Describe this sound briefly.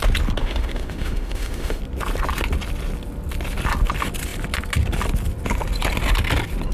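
Cardboard box being opened: packing tape slit with a utility knife, flaps pulled open, and bubble wrap and packing crinkling as the contents are handled. An uneven string of scrapes, taps and crackles.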